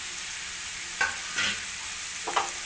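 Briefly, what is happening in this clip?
Grated ash gourd sizzling steadily in hot ghee in a nonstick kadai as it is stirred, sautéed to cook off its water.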